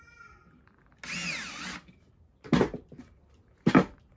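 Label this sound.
cordless drill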